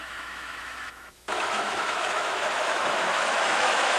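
A toy electric train running along a shelf track close by, its motor and wheels making a steady mechanical running noise. The noise starts abruptly after a brief drop-out about a second in, then grows louder toward the end.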